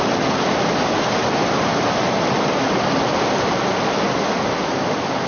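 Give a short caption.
Steady rush of flowing river water.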